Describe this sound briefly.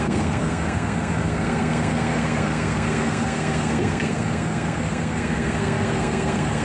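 Truck-mounted concrete boom pump running.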